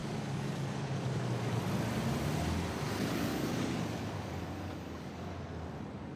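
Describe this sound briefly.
A car driving past.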